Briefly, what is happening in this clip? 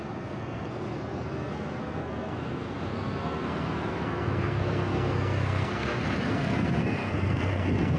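Street traffic noise heard while cycling: motor vehicles running nearby over a steady rush of road and wind noise.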